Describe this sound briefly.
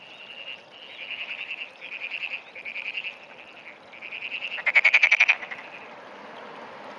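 Pond frog calling.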